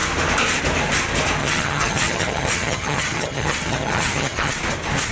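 Ruston Hornsby stationary diesel engine running steadily, with an even, rhythmic clatter of ticks from its valve gear.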